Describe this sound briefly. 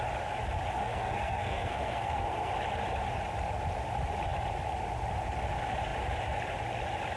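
Small waves washing steadily onto a sandy beach, with wind rumbling on the microphone.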